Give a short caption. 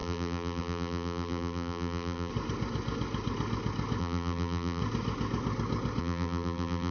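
John Deere 720's two-cylinder engine running under load as it pulls a hay rake, its exhaust beating out a rapid, even putting.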